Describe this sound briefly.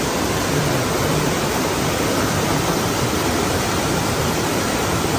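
Steady, even rush of flowing water.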